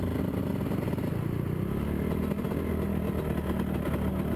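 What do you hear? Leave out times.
ATV engine running under the rider, its revs rising and falling as it is ridden across the dirt lot.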